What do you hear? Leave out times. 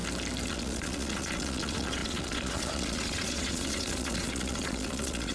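Breaded perch fillets deep-frying in lard at about 350°F in a saucepan: a dense, steady crackling sizzle that picks up as a fillet is lowered into the fat.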